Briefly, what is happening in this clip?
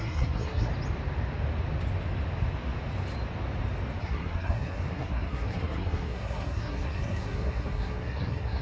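Steady outdoor background rumble and hiss at a riverside, with a small bird chirping faintly in short bursts several times.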